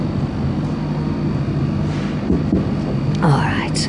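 A person sipping tea: quiet room hum, two soft low knocks about halfway through, then a brief breathy exhale near the end.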